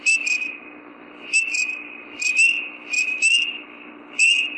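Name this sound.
animal call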